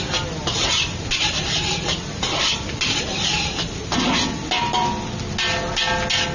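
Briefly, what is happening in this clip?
Long steel spatula scraping and clanking against a large black iron wok as egg fried rice is stir-fried, with the rice sizzling underneath.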